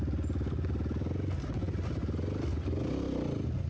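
Motorcycle engine running steadily while riding, its firing pulses dense and even throughout.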